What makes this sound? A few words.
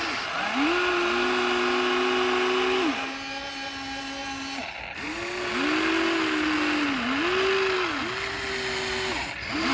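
RC excavator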